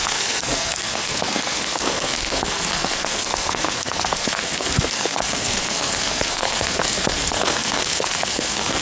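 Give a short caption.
Rain mixed with sleet falling: a steady hiss dotted with many sharp, irregular ticks of drops striking close by.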